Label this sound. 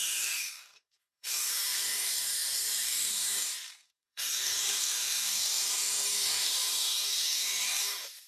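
jigsaw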